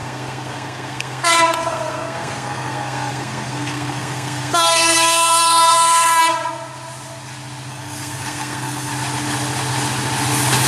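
EMD GT42ACL diesel-electric locomotive approaching with a steady engine drone. It sounds its horn twice: a short blast about a second in, then a louder blast lasting about a second and a half near the middle. Wheel and rail noise builds near the end as it draws close.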